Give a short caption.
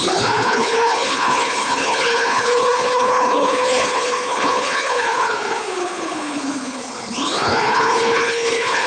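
Makita electric hand planer running as it shaves the jigsaw-cut edge of a board, its motor whine dipping slightly in pitch under load.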